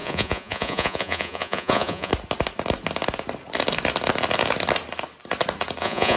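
Firecrackers going off on the road in rapid succession: a dense, continuous crackle of sharp bangs, easing briefly about three and a half and five seconds in.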